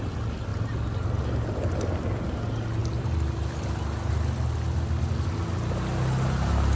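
Side-by-side UTV engine running under way, a steady low rumble; a steady hum joins about two and a half seconds in.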